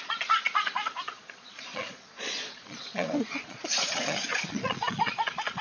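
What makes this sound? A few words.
hose nozzle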